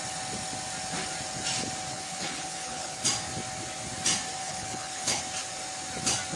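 Steady workshop background noise: a machine-like hum with a thin steady tone, and light clicks about once a second from about one and a half seconds in.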